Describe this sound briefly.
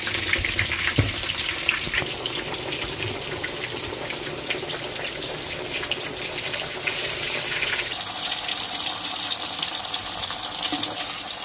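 Chapli kababs shallow-frying in hot oil in a cast-iron skillet: a steady crackling sizzle.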